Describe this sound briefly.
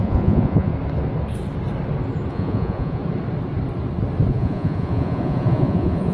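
Jet airliner flying low on approach to the airport: a steady, deep rush of engine noise without breaks.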